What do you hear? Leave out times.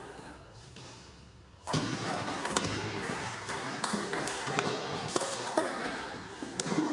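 Table tennis rally: the ball clicking off the rackets and the table in quick, irregular succession.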